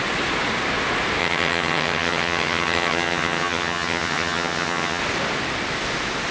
Shihlang Diving Area, Lüdao Township - Diving Area
On the coast, Sound of the waves
Zoom H2n MS +XY
Lüdao Township, Taitung County, Taiwan